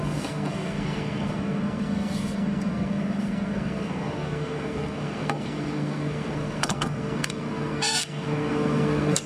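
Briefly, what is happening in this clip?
A steady low mechanical hum, with scattered light clicks and knocks from hands and tools working around the radiator fan and wiring.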